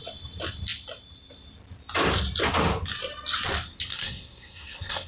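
Close-up wet chewing and lip-smacking of soft french fries, in irregular bursts, the loudest a little over two seconds in.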